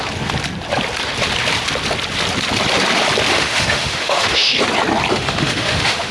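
A hooked trout thrashing and splashing at the water's surface as it is brought to the landing net, over a steady low rumble of wind.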